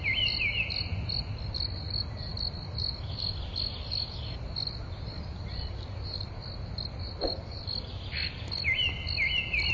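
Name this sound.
cricket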